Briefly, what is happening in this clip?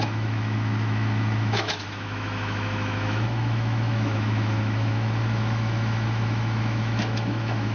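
Case 4-390 four-cylinder diesel of a Case 580 Super K backhoe running steadily while the hydraulics lower the outriggers and work the backhoe boom; the engine note dips and recovers several times as the hydraulics load it, with a few sharp clunks from the working machine.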